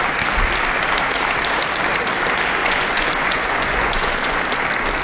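Audience applause: many hands clapping at a steady level.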